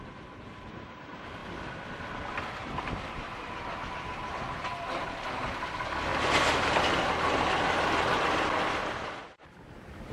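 Small narrow-gauge diesel locomotive running along the track, growing louder as it approaches and passes close. Its engine and its wheels on the rails are loudest from about six and a half seconds in, and the sound cuts off suddenly near the end.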